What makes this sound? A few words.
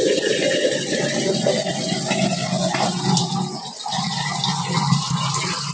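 pouring water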